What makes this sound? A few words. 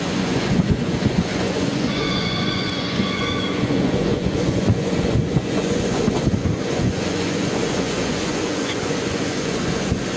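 train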